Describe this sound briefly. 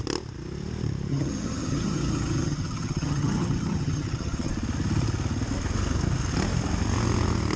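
Dirt bike engine heard up close from on board, revving up and down over and over as it is ridden hard through mud, with short throttle-offs between the pulls.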